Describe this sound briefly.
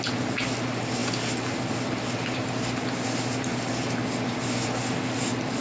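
Close-up chewing and mouth sounds of someone eating pizza.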